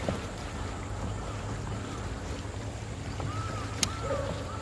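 Steady wind-and-water noise around a small inflatable fishing boat, with faint, repeated rising-and-falling high notes and one sharp click about four seconds in.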